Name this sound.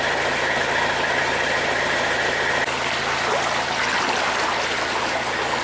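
wading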